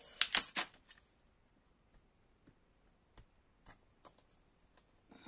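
Small clicks and taps from handling craft supplies on a tabletop: several sharp taps in the first second, then only a few faint ticks and a light rustle near the end.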